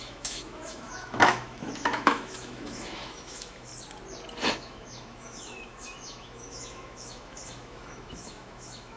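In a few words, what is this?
bird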